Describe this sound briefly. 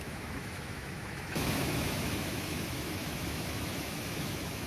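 Floodwater rushing through the Jurala dam's open spillway gates.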